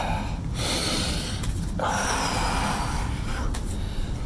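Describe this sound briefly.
A man breathing hard during an exercise.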